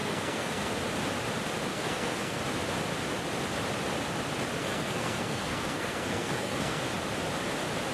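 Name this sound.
river rapids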